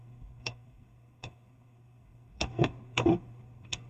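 Computer mouse clicking: about seven short, sharp clicks, a few spread out and then several close together about three seconds in, over a faint steady low hum.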